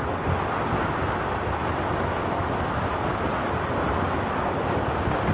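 Steady rush of wind buffeting the microphone on a motor scooter cruising at road speed, with the scooter's running noise mixed in underneath.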